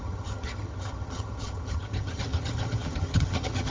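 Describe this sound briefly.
Pencil drawing on sketchbook paper.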